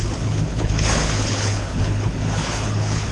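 A small motorboat under way at speed: a steady low engine drone under the rush and hiss of water and spray at the bow, swelling every second or two, with wind buffeting the microphone.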